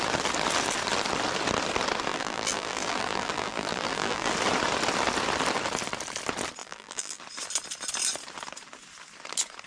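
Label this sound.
rain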